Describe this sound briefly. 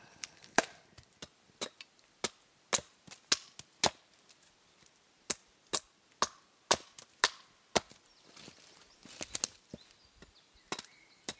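Hatchet chopping down a block of wood stood upright on a chopping stump, shaping a wooden mallet by splitting off long slivers.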